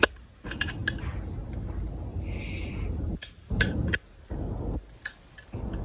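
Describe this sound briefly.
Hands working on a Valiant's vacuum brake booster: scattered clicks and light knocks of metal parts and tools being handled.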